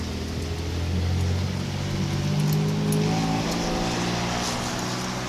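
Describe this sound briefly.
A motor vehicle passes by.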